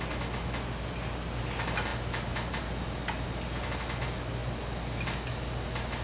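A few light, scattered clicks of small metal carburetor parts being picked through by hand, over a steady low hum.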